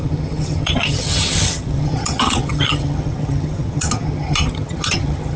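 Scattered light clicks and taps of a metal spoon and glass jars as stuffed peppers and vegetables are packed into jars for pickling, about a dozen irregular ticks over a faint low steady background rumble.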